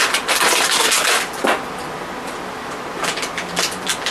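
Packaging of a Ghostbusters blind-box toy being torn open and handled: a run of crinkling, crackling rips in the first second and a half, then quieter rustling with a few faint clicks.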